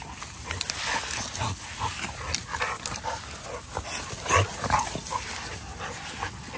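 XL bully dogs and puppies play-fighting: scuffling with short, scattered dog vocal sounds, the loudest a little before four and a half seconds in.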